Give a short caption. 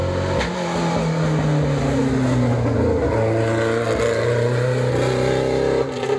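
Racing car engines at full throttle climbing a hill, the revs rising and dropping with gear changes.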